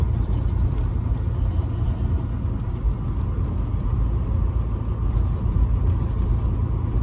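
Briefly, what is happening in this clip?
Truck engine and road noise heard from inside the cab while driving at town speed: a steady low rumble with a faint steady whine above it.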